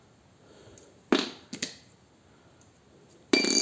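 Handling noises from a grafting tool and its parts: a sharp knock of hard plastic about a second in and a lighter click just after. Near the end comes a brief loud rustle or scrape.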